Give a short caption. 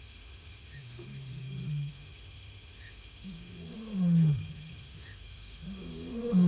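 Lions roaring in a bout that starts with a few low moans and builds into a run of full roars, one after another.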